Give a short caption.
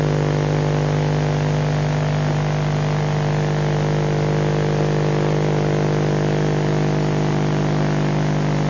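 A steady low hum with buzzy overtones, unchanging in pitch and level.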